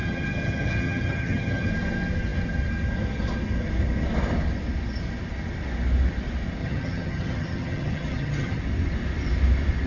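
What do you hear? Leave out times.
Freight train departing behind BR187 electric locomotives.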